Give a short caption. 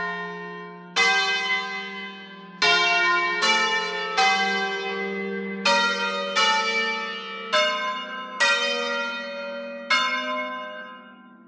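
A peal of five church bells tuned in F, hung in the Ambrosian system, ringing an automatic preset concerto: single strokes follow one another in quick runs, each bell ringing on after it is struck.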